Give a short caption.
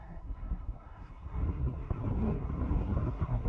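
Paragliding variometer beeping rapidly, the chain of beeps that signals climbing in lift.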